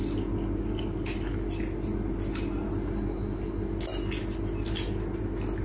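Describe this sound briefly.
Eating sounds: metal forks clinking and scraping on ceramic plates and noodles being slurped, in scattered short clicks, over a steady low hum.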